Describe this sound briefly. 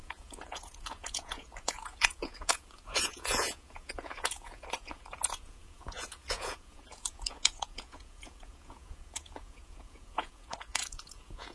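Close-miked eating of soft white bread.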